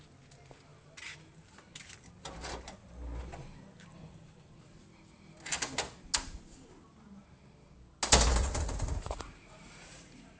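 A wooden door being unlatched and opened, with a scattering of quiet clicks and knocks. A louder noise lasting about a second comes near the end.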